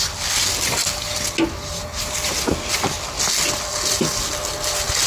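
Garden fork digging into dry, clumpy soil: scattered crunches and scrapes of breaking earth, with one sharp knock about one and a half seconds in.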